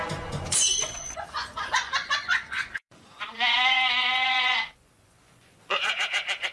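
Wavering, bleat-like animal calls: a stuttering run of short calls, then one long held call about halfway through, and another stuttering call near the end. A short falling whistle comes about half a second in.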